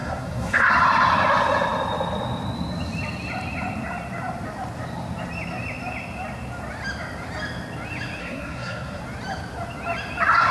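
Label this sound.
turkey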